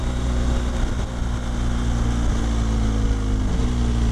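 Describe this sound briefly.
BMW R 1250 GS HP's boxer-twin engine running under way on the move. Its pitch rises and falls slowly as the throttle opens and closes through the bends.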